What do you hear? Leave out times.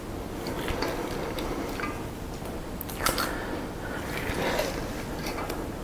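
Metal squeeze-handle cookie scoop clicking as its release lever is squeezed, with light scraping and handling noise as it scoops sticky oat mixture from a stainless steel bowl.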